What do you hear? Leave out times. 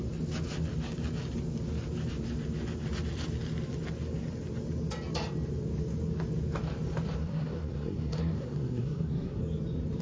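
A metal spatula scrapes and taps on a steel flat-top griddle while a chopped sucuk, egg and tomato filling fries on it. There are irregular clicks and scrapes over a steady low rumble.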